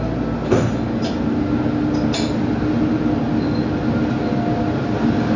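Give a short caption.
Diesel railcar idling at a station.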